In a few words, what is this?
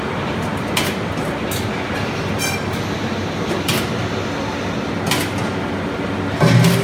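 metal buckets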